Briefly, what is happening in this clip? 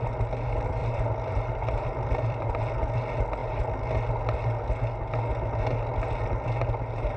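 Steady wind and road rumble from a bicycle riding along a paved path, heard through a GoPro camera mounted on the handlebars.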